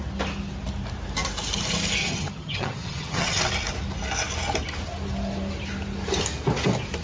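Watermelon slices being handled and eaten at a table: stretches of wet crunching and scraping, with a few sharp knocks near the end.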